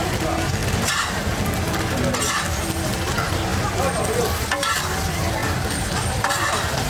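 Water-fried buns sizzling on a large round griddle pan, with a metal spatula scraping across the pan a few times as buns are lifted off.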